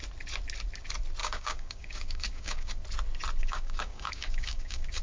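Irregular small metal clicks and ticks, several a second, of a Torx T5 screwdriver working the trackpad screws in a MacBook Pro's aluminium bottom case, over a faint low hum.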